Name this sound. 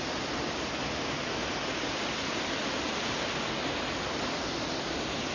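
rushing water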